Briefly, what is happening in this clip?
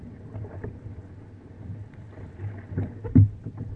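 Kayak paddling: a double-bladed paddle dipping and pulling through shallow, lily-pad-covered water.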